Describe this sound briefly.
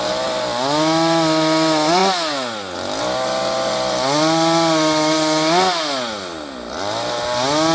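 Patriot GS142 two-stroke chainsaw with a new chain in its break-in period, sawing a white acacia log.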